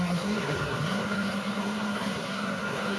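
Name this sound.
jet boat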